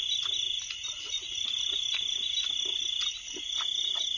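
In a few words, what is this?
cricket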